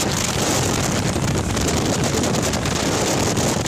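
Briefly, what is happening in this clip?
Cyclone-strength wind and driving rain blasting the microphone: a loud, unbroken rushing noise that never lets up.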